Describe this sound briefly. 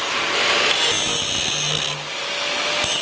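Handheld angle grinder grinding the edge of a steel machete blade.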